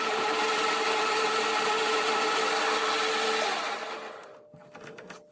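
Metal lathe turning down a steel spark-plug socket with a carbide insert tool: a steady machining sound with a high whine. About three and a half seconds in the lathe is switched off and winds down to a stop, followed by a few faint clicks.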